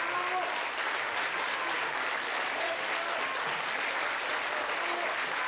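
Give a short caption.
Studio audience applauding without a break, a long standing ovation, with scattered voices calling out from the crowd.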